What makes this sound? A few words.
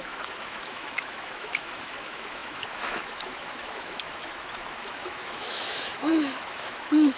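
stream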